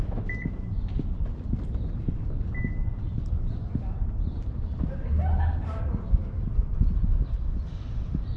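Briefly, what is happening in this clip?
Footsteps walking on a concrete sidewalk over steady street ambience with a low wind rumble on the microphone.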